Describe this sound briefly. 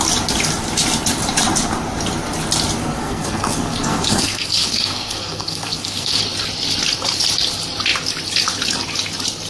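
Water from a handheld shower sprayer rinsing long hair over a salon shampoo basin: a steady hiss of spray with splashing.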